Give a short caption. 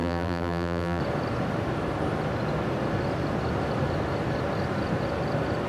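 Steady mechanical hum with several held tones, unchanging throughout, with a faint high-pitched pulsing trill running over it.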